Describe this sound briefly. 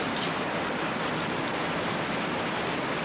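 Steady rushing of flowing stream water.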